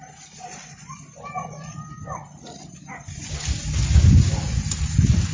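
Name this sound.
animal calls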